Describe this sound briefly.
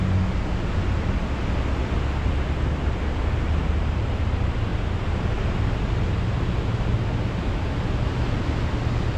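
Ocean surf breaking on the shore below, a steady wash of noise, with wind rumbling on the microphone.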